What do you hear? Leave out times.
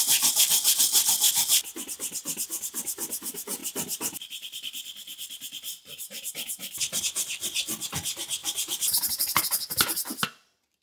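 Stiff-bristled brush scrubbing a rusty carbon-steel knife blade under liquid in a stainless tray, with fast back-and-forth strokes.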